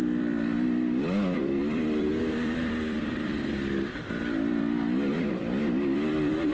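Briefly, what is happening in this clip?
Dirt bike engine revving hard and falling back again and again, its pitch climbing and dropping many times as the bike is ridden over rough dirt track.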